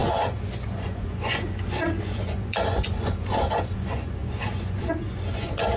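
Rubber ribbed water pump belt on a Mazda 2.5L engine scraping and rubbing as it is worked off the crankshaft pulley while the crankshaft is turned by hand with a wrench on the crank bolt. A series of short, irregular rasps.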